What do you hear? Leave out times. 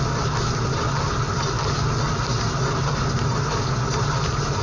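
Frigidaire Gallery dishwasher in its wash cycle, heard from inside the tub: a steady low hum from the circulation pump under the even hiss of water jets from the spray arm spraying against the racks and dishes.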